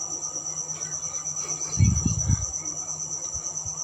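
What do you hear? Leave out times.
A cricket chirping in a steady, fast, evenly pulsing high trill throughout.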